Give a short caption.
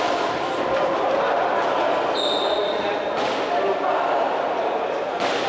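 Voices and calls echoing in a large sports hall, with dull thuds from two amateur boxers moving and punching in the ring.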